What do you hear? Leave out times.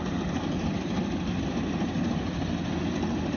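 Kubota DC-105X combine harvester's diesel engine running steadily at a constant speed, with an even clatter of machinery over its low note.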